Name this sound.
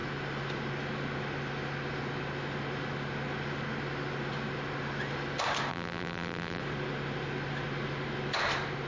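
cordless drill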